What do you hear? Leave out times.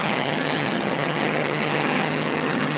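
A field of pure stock race cars' engines running together on a dirt oval, with pitch rising and falling as the cars come around.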